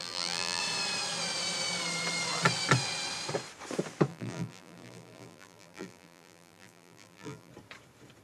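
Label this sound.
drill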